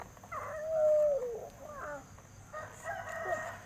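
Rooster crowing: one long crow that holds its pitch and sags at the end about a second in, followed by further crows, the last starting near the end.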